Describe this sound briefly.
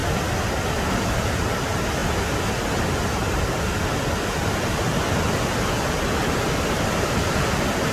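Athabasca Falls: the Athabasca River plunging into its narrow rock gorge, a loud, steady rush of falling and churning water.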